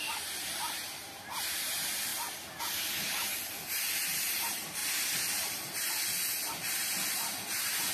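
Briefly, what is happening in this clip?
DT668, a DT650-class 2-8-2 steam locomotive, working toward and past at close range, its exhaust chuffing in a steady beat that grows louder as it nears.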